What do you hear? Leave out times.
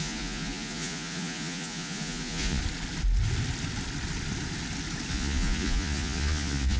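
Small rocky woodland brook running over stones: a steady rush of water.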